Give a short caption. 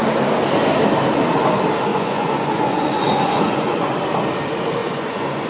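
São Paulo Metro Line 1 train pulling into the platform and braking to a stop: loud rumble of wheels on rail as the cars pass close, fading steadily as it slows, with a faint whine that drops in pitch.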